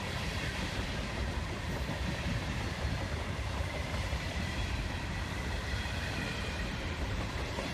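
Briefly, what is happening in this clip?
CSX freight train's container cars rolling past: a steady rumble and clatter of steel wheels on the rails, with a faint high ringing tone above it.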